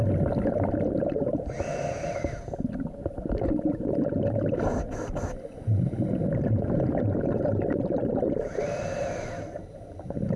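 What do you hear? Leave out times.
Scuba regulator breathing underwater.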